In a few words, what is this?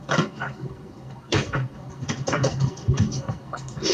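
keyboard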